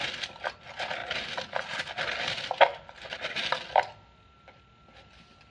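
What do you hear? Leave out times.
Red wooden fortune sticks (xin xăm sticks) rattling and clattering against each other in a cylindrical holder as it is shaken to draw a fortune stick. It starts with a few short shakes.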